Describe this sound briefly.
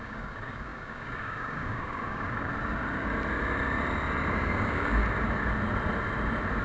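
Honda CBR250 motorcycle engine running at low speed through town, heard from the rider's seat with wind noise over the microphone.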